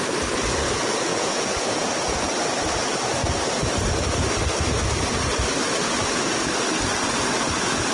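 Small forest stream rushing steadily over rocks and debris.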